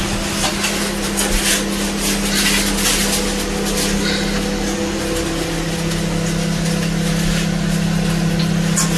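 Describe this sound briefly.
Metal kitchen tongs clicking and tapping against foil and steel trays of chicken drumsticks, a few scattered clicks.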